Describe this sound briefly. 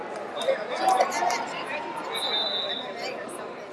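Referee whistle blasts in a large, echoing wrestling hall.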